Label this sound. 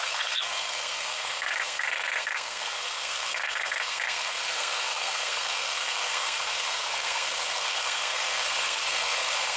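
rubber mallet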